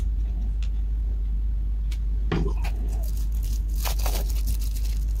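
Small clear plastic bag crinkling as it is handled: scattered short crackles, with one sharp click about two seconds in and a cluster of crackles around three and a half seconds in, over a faint low hum.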